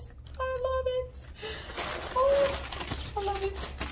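Crumpled paper stuffing rustling as it is pulled out of a handbag, the noise starting about one and a half seconds in. Before and over it, a woman hums a few held notes.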